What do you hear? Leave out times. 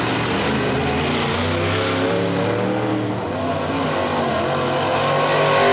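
Crate late model dirt race car V8s running hard qualifying laps, the engine note rising and falling as the cars accelerate down the straights and lift into the turns.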